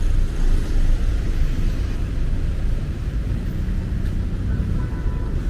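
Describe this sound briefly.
City street ambience: road traffic running steadily past, with indistinct voices of people nearby. A continuous low rumble dominates throughout.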